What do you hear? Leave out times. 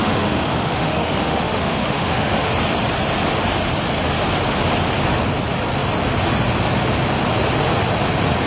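Vehicle engine and road noise while driving.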